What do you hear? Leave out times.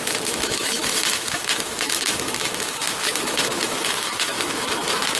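A fuigo, a Japanese wooden box bellows, pumped slowly by hand, blowing a soft rush of air into a fire that crackles with many irregular sharp pops.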